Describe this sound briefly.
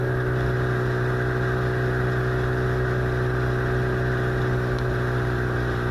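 Boat outboard motor running at a steady cruising speed, heard from aboard the moving inflatable boat.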